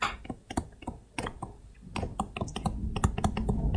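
Stylus tapping and scraping on a tablet screen during handwriting: a faint, irregular series of small clicks, growing busier about halfway through.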